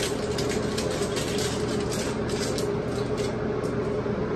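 Steady room hum with scattered faint rustles and light clicks of hands handling a small wig comb and working it into the hair under a cap.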